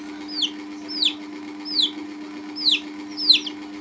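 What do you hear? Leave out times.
Baby chicks peeping.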